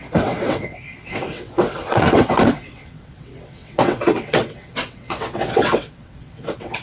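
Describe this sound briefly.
Cardboard advent calendar being handled: irregular knocks, taps and rustles of cardboard as it is picked up and held open.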